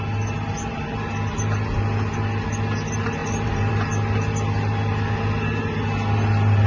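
John Deere 8410 tractor's six-cylinder diesel engine running steadily under load while pulling an air seeder, heard from inside the cab as a continuous low drone that grows louder near the end.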